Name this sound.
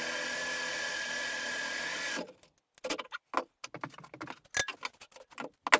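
cordless drill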